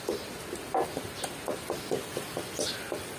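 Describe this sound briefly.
Knife chopping herbs on a wooden cutting board: light, irregular knocks, at times several in quick succession.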